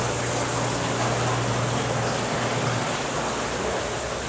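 Steady rushing, water-like noise with a low electric hum from washing machines running in a laundry room; the hum drops away about three seconds in.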